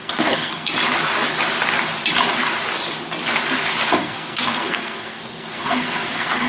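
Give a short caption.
Kerupuk crackers frying in oil in an aluminium wok, with the hiss of the oil and the clicks and scrapes of a metal spoon on the wok as the crackers are stirred and turned. The crackers are not yet done.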